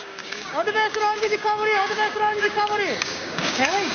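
A person's long yell, held on one steady note for about two seconds, starting about a second in and falling away near three seconds.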